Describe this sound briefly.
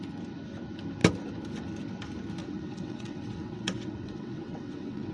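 A few sharp clicks and taps from a screwdriver and fingers working the circuit board out of a Stylophone's plastic case.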